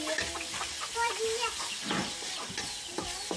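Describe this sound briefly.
Chopped onions sizzling in hot oil in a metal karahi while a wooden spatula stirs and scrapes them, with sharp clacks of the spatula on the pan.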